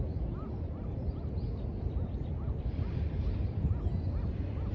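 A bird calling in a steady series of short notes that rise and fall, about two or three a second, with a few fainter high chirps, over a steady low rumble.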